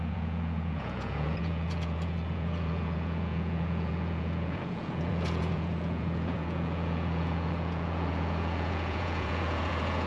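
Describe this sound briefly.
John Deere 4960 tractor's six-cylinder diesel engine running steadily while pulling a planter, a constant low hum.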